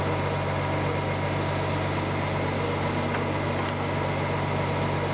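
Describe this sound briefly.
Fishing boat's engine and pot-hauling machinery running steadily, with sharp clanks and knocks as crab pots come aboard.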